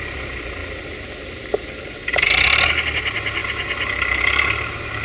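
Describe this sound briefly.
Diesel engine of a UTB Universal tractor working under load while pulling a plough. Its sound surges abruptly several times and eases between surges.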